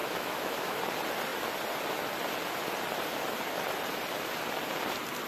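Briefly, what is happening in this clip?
Heavy rain pattering on a tarp overhead, dense and crackly, over the rush of a flooded river.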